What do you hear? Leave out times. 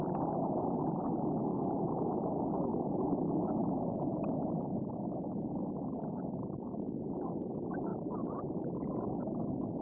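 Red Arrows' BAE Hawk T1 jets passing low over the sea.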